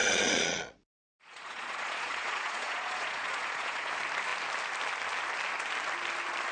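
A loud sustained sound breaks off about a second in, and after a short silence a theatre audience applauds steadily.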